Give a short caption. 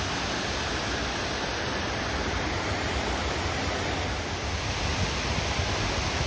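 Mountain stream rushing over and between boulders: a steady, even rush of water.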